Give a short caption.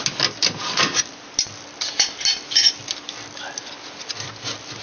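Hands turning and working the chrome metal drain tailpiece and slip nuts under a sink: irregular metal clicks, taps and scraping of the parts. The sounds come in two spells.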